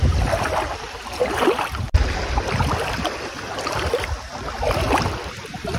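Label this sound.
wading footsteps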